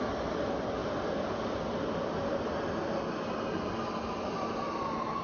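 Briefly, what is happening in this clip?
Oslo Metro MX3000 train running in along the platform and braking: steady wheel-on-rail noise with an electric drive whine that falls in pitch as the train slows.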